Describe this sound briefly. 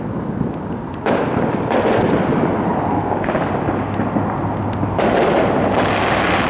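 Fireworks going off in quick succession: a dense, continuous run of bangs and crackling.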